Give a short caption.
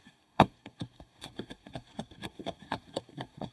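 Small axe cutting a notch into a log: a fast run of short light chopping and paring strokes of the blade into the wood.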